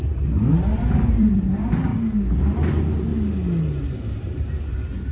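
A car engine revved several times over a steady low idle: the pitch climbs, rises and falls a few times, then drops back over about three seconds. A short, louder burst comes near the end.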